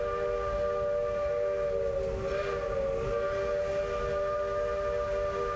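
Steam locomotive whistle blowing a steady multi-note chord without a break, wavering slightly in pitch about two and a half seconds in, over a hiss of steam.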